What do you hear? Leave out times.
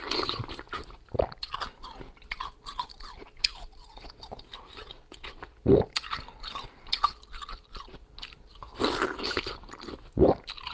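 Slushy ice frozen in a plastic water bottle being bitten and chewed close to the mouth: repeated sharp, irregular crunches and cracks with grinding chewing between them.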